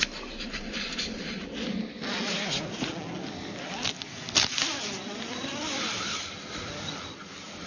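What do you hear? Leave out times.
Heavy canvas of a teepee tent rustling and scraping as its door is unzipped and pulled open, irregular handling noise with scattered clicks.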